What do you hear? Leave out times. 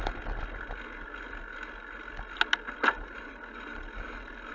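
Bicycle rolling along a paved path, heard from a camera on the bike.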